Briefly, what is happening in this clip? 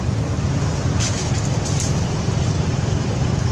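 Steady outdoor background rumble and hiss.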